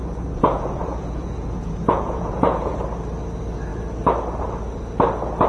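Gunfire: about seven sharp shots at irregular intervals, some in quick pairs, each trailing off in a short echo.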